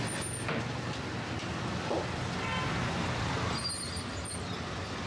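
Steady noise of road traffic, with a brief horn toot about two and a half seconds in and a short sharp clatter just before the end.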